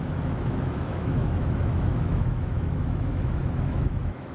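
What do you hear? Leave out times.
Steady low rumble aboard a moving ferry: the ship's engine drone mixed with wind on the microphone.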